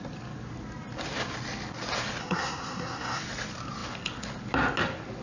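Wet, squishy sounds of fried chicken being dipped in a glass bowl of sauce and basted with a metal spoon, with a few sharp clicks, the loudest about four and a half seconds in.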